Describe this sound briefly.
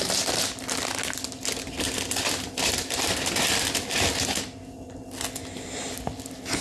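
Crinkling and rustling of a diamond painting kit's packaging and rolled canvas being handled and unrolled.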